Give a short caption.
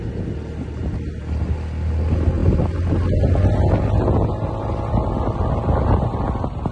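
Motorcycle engines revving up and easing off repeatedly, the pitch rising and falling as the riders accelerate and slow through tight turns between cones.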